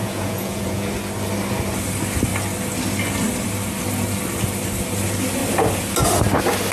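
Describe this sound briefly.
Sliced onions and green chillies sizzling as they sauté in coconut oil in a large aluminium pan, with a metal ladle stirring and knocking against the pan.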